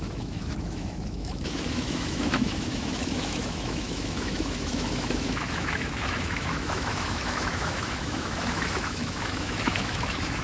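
Old Town Autopilot 120 kayak's hull running through choppy water: steady rushing and splashing of water at the bow, with wind buffeting the microphone.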